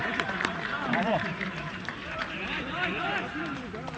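Several people shouting and calling out at once, their voices overlapping, in celebration of a goal at a football match.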